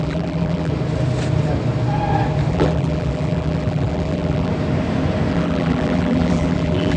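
A steady mechanical drone from a running machine, with scattered sharp metallic clicks as a wrench works on the rocker arms and valve adjusters of a 6WF1 diesel engine's cylinder head.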